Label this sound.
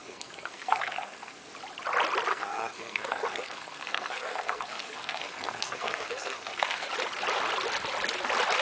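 dog splashing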